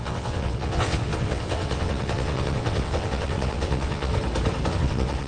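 Honda TMX 155's single-cylinder four-stroke engine running at idle after its breaker contact points were adjusted, now that it starts easily even when cold. It gets a little louder about a second in.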